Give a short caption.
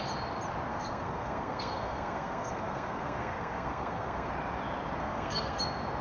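Small songbirds calling over a steady low background rumble.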